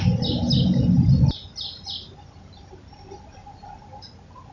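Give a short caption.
A bird calling in quick runs of about four high, harsh chirps, three runs in all.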